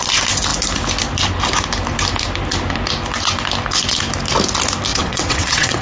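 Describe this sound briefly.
Foil wrapper of a Pokémon card booster pack crinkling in the hands and being torn open.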